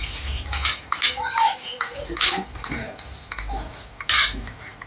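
Metal fork scraping and tapping mashed banana off a ceramic plate into a bowl: a run of irregular short clicks and scrapes.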